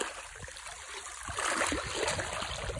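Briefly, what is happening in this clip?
Sea water washing and trickling over shoreline rocks.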